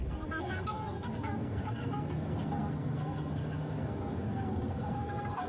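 A woman's voice talking over the steady low rumble of a moving car, heard from inside the cabin.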